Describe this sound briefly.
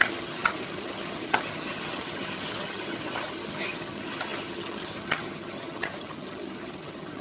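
Browned ground meat sizzling in a frying pan as crushed tomato is poured in.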